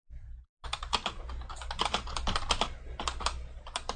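Computer keyboard being typed on: quick, irregular key clicks over a steady low hum, starting just under a second in.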